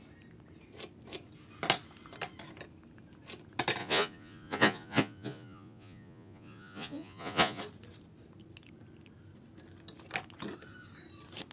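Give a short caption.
Hand tools handled on pine boards at a workbench: scattered sharp clicks and taps of a metal square and tape measure, with a few short rubbing and scraping strokes.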